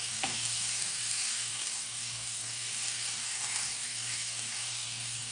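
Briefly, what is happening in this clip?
Rice and seasonings sizzling in hot oil in a frying pan while a wooden spatula stirs and scrapes.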